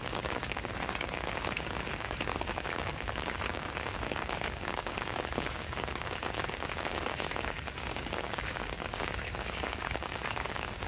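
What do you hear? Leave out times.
Steady rain falling, with a dense patter of individual drops ticking close by.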